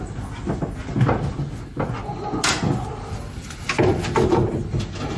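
Scattered metal clicks and clunks from parts and wiring being handled in a truck's engine bay, with a sharp click about two and a half seconds in, a cluster of knocks a second later and another sharp click near the end.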